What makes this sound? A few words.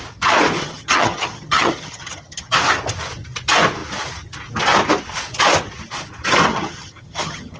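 scraping tool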